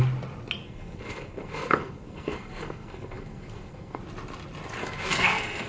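Close-miked mouth sounds of drinking through a straw from a large paper fountain-drink cup: soft sips and swallows with small wet clicks, and a louder slurp about five seconds in.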